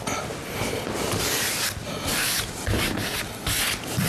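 A hand rubbing and smoothing a sheet of sapele mahogany veneer flat onto a glued panel, a soft dry swishing that comes and goes, with a light knock about three seconds in.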